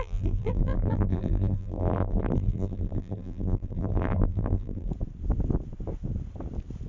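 Wind buffeting the microphone in a heavy, continuous low rumble, with brief human voice sounds just after the start and again near the end.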